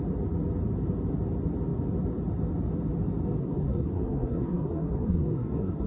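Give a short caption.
Steady cabin noise of a jet airliner in cruise, heard inside the cabin: a low, even rush of engine and airflow noise with a faint steady hum in it.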